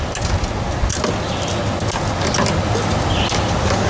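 Scattered sharp metallic clicks and clinks from hand tools working on metal fasteners, coming singly and irregularly about once or twice a second.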